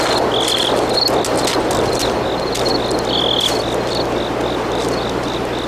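Outdoor ambience of chirping insects: short high chirps repeat several times a second, with a longer buzzing call about half a second in and again about three seconds in, over a soft steady background hiss.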